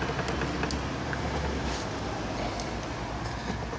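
Steady low rumble and hiss of background noise, with a few faint clicks as the outboard's fuel line quick-connect fitting is handled.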